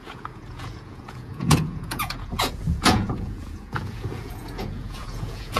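Truck cab door being opened and a person climbing into the cab: a cluster of clunks and clicks about two to three seconds in, and another sharp click near the end, over a low steady rumble.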